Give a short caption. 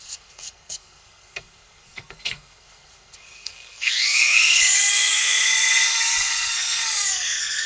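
Handheld rotary tool with a small drill bit, drilling into a wooden blank clamped in a vise.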